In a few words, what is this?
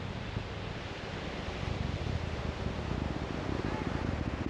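rocket engine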